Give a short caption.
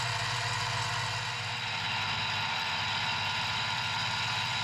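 X2D mini milling machine running.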